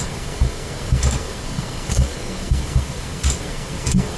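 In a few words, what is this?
computer mouse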